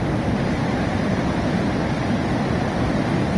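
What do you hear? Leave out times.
Large waterfall in flood: a steady, loud rush of heavy muddy river water pouring over a wide rock ledge.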